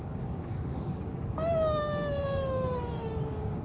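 A woman's voice gives one long, high-pitched whine that slides slowly downward for about two seconds, starting about halfway through. Under it runs the steady road rumble inside a moving car.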